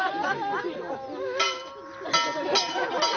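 Overlapping chatter of children and adults, with a run of about five short metallic clinks, each ringing briefly, about half a second apart in the second half.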